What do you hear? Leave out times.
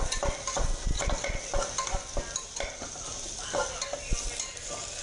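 Metal spatula scraping and knocking against the bottom and sides of an aluminium pressure cooker while onion, tomato and spices are stirred and fried in oil, over a steady sizzle.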